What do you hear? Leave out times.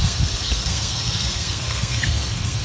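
A German shepherd biting and chewing a slice of yellow watermelon, heard as a few faint wet crunching clicks over a steady low rumble on the microphone.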